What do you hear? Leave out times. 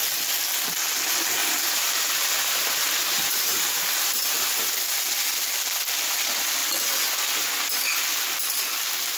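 Bottle gourd leaves and stems frying in oil in a wok with bottle gourd pieces: a steady sizzle.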